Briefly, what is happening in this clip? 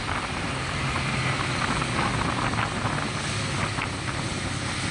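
A motorcycle ridden at speed on a wet road: a steady rush of wind on the microphone mixed with the engine's drone and the hiss of tyres on wet tarmac.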